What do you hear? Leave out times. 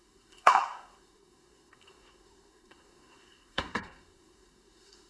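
A drinking glass set down on a table.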